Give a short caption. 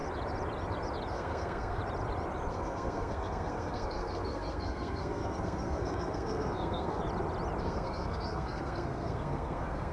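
Boeing 777-200 airliner's jet engines at climb thrust just after takeoff: a steady, loud rumbling roar as the plane climbs away.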